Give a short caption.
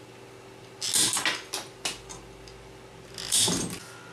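Hobby servos of a 3D-printed quadruped robot dog.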